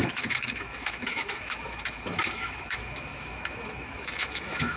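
Two pairs of scissors snipping through the shells of big river prawns: irregular sharp clicks and crunches, about three a second.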